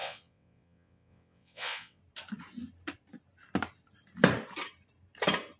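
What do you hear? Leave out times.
Sharp plastic clicks and knocks from a small electric rice cooker being handled, its lid pressed down and its plug worked at a power strip.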